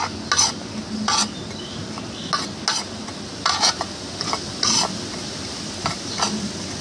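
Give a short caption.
Metal spoon scraping and clinking against a ceramic plate while stirring dry chili flakes, salt and ground spice together.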